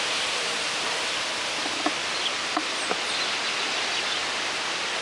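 Honeybees buzzing around a hive entrance as a steady, hiss-like hum, with a few small taps about one and a half to two and a half seconds in, the middle one the loudest.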